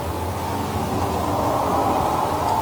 Durweston, Dorset, UK - Nightime Rustling
Deer, badgers and other woodland wildlife go about there business at 1am.
Blandford Forum, Dorset, UK